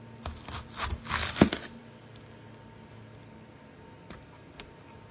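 Kitchen knife cutting down through a large whole onion with a crisp crunching for about a second and a half, ending in a sharp knock as the blade hits the plastic cutting board. Two faint taps follow later.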